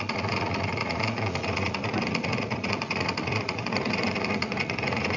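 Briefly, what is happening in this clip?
A click.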